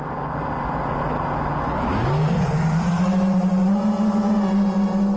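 Jet ski engine running with a rush of water, then revving up about one and a half seconds in and holding a steady, loud drone before stopping abruptly.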